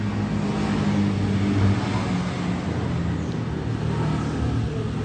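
An engine running, a low steady hum that swells a little about one and a half seconds in.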